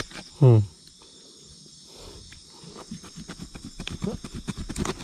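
Small knife cutting into a fish's gills, a quick run of small crunching, scraping clicks that builds through the second half, over a steady night chorus of insects. About half a second in, a short falling grunt from the person working.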